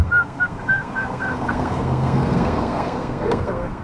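A few heavy knocks of the camera being handled, then a quick run of about seven short high beeps, about four a second, that stops after nearly two seconds.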